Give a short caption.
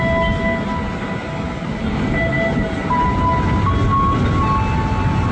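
JR 205 series electric commuter train pulling into the station, with a rumble and several steady whining tones that shift in pitch.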